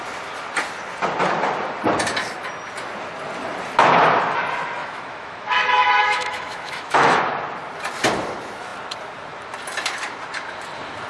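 Metal knocks and clanks as an electric motor is worked into place on a steel machine frame, the loudest about three and a half and seven seconds in, each ringing briefly. A vehicle horn sounds once for about a second, about five and a half seconds in.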